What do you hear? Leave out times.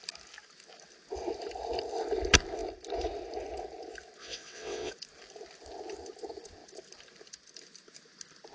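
Muffled underwater sound picked up by a submerged camera.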